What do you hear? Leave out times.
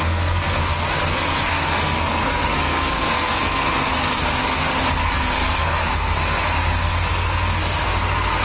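Road traffic on a rain-soaked street: vehicle and motorbike engines idling and running close by, with a low hum that swells and eases, under a steady hiss of tyres on wet tarmac.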